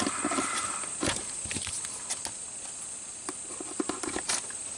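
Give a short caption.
Test leads and a meter being handled on carpet.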